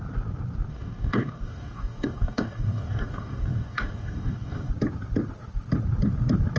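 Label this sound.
wind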